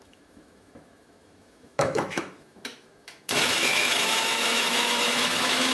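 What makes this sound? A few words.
blender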